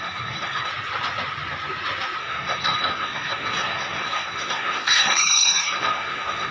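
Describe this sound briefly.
Metal hand tools clinking and clattering against the car's steering and suspension parts.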